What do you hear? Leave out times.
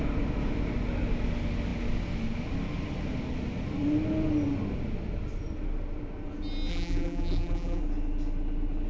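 Mercedes-Benz Citaro city bus engine idling while the bus stands still.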